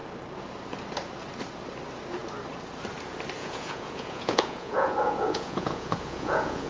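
Cat's claws catching and scratching on a sisal scratching post and carpet as it bats at a feather toy, with scattered light clicks and rustles. A sharp click just before halfway, followed by a short voice-like sound twice.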